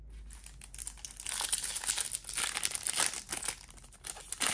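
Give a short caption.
Bowman University Chrome trading-card pack wrappers being torn open and crinkled, in two long crackling bouts with small handling clicks between them.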